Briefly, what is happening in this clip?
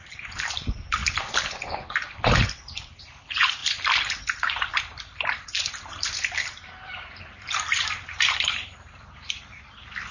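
Bare feet squelching and sloshing through deep mud and shallow muddy water in uneven steps.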